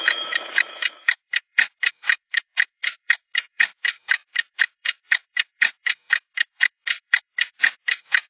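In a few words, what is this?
clock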